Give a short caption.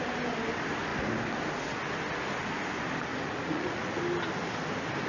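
Steady hiss of background noise in the recording.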